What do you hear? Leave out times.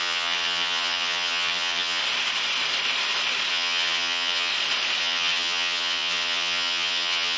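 Rock drills of a drilling jumbo percussion-drilling blast holes into a tunnel rock face, with two booms drilling at once. The noise is loud and steady and does not let up.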